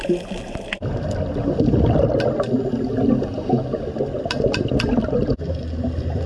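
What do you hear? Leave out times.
Underwater recording of a scuba diver breathing through an Atomic Aquatics B2 regulator, with repeated bursts of exhaled bubbles over muffled water noise.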